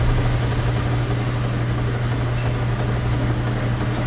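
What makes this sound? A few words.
washing machine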